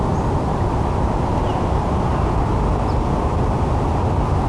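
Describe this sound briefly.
Steady low outdoor rumble.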